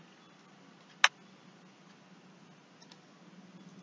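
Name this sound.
computer mouse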